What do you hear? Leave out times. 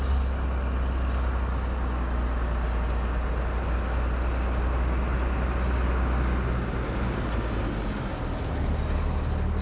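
Fendt Favorit 818 tractor engine running steadily as the tractor drives off with the emptied loader wagon.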